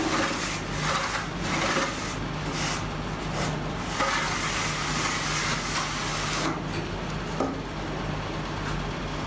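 Long wooden straightedge scraped up and down over freshly applied cement plaster on a wall, a run of rasping strokes that eases off about six and a half seconds in. A steady low hum runs underneath.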